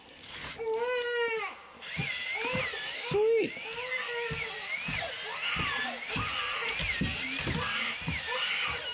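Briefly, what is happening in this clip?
A battery-powered walking toy robot's gear motor whirring in a repeating rise-and-fall pattern, with its plastic legs clicking and clattering as it walks.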